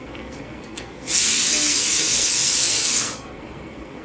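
A steady hiss lasting about two seconds, starting and stopping abruptly.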